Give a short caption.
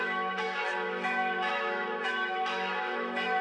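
Several church bells ringing together in an uneven, continuous peal.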